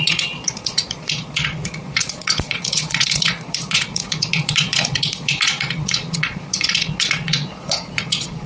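Mustard seeds popping in hot oil in a kadai during tempering: irregular sharp crackles and pops, several a second.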